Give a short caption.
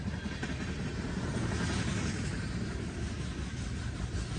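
Freight cars of a passing mixed freight train rolling by close at hand: the loud, steady rumble of steel wheels on the rails.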